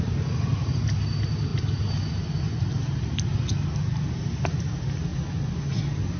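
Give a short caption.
Steady low rumble, with a few faint short clicks over it.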